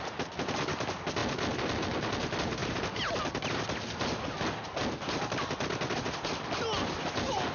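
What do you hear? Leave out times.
Sustained battle gunfire: many rifles and machine guns firing at once, the shots overlapping without a break.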